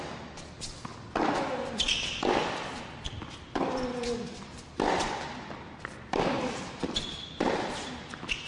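Tennis rally on a hard court: racket strikes on the ball, about eight shots a little over a second apart, alternating between the two players.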